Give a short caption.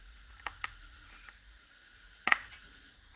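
Close-miked biting and crunching of a hard white chalk-like stick.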